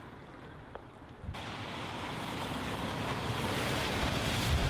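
Articulated lorry passing close at speed on a wet road: a rush of tyre spray and air that starts abruptly about one and a half seconds in and builds to its loudest near the end. Before it, a quieter wind rumble with a couple of light clicks.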